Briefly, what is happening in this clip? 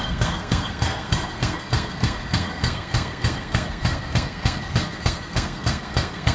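Hydraulic breaker on a JCB tracked excavator hammering rock.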